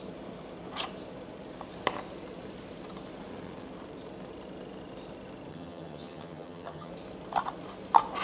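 A few light clicks and knocks from handling plastic ice-lolly moulds and carrot pieces on a wooden chopping board, with a short cluster of clatter and rustling near the end as a stick-lid is fitted.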